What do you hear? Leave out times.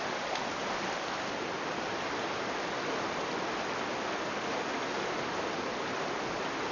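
Fast-flowing mountain river rushing steadily.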